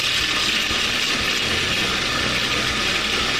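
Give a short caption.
Kitchen faucet running a steady stream of water into a plastic tub in a stainless steel sink, filling it.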